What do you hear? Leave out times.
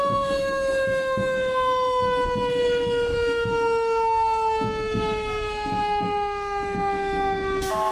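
Passing fire trucks' siren wailing: it winds up.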